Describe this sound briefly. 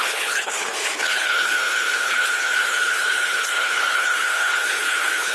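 Handheld propane torch hissing steadily as its flame heats a crankshaft ball bearing.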